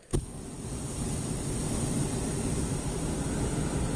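Hot-air balloon's propane burner firing: a sharp click about a third of a second in, then a loud, steady rushing blast that keeps going, heating the envelope so the balloon climbs.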